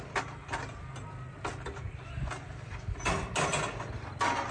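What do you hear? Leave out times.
Metal stools and chair frames clanking and clattering against each other as they are handled and unloaded from a truck bed, in irregular knocks over a low steady rumble.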